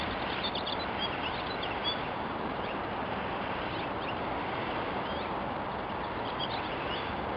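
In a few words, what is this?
bird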